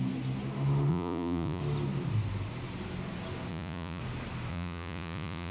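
A motor vehicle's engine running, its pitch climbing and then dropping about one and a half seconds in, as when a car accelerates and shifts gear, then going on steadily.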